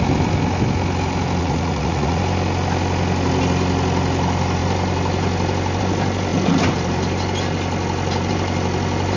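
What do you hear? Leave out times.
Diesel engine idling steadily with a low, even hum, broken by a few short clunks.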